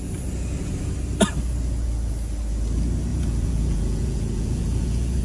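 Peugeot 308 driving over a rough off-road track, heard from inside the cabin: a steady low rumble of engine and tyres that swells over the first second, with one sharp knock about one and a half seconds in.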